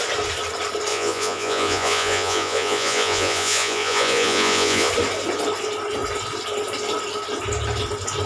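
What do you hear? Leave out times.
Water sloshing and splashing in a plastic basin as clothes are scrubbed and wrung out by hand, with wrung-out water pouring back into the basin. A faint steady hum runs underneath.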